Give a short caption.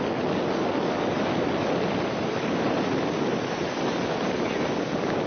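Steady rushing noise of wind on the microphone mixed with sea surf washing on the shore.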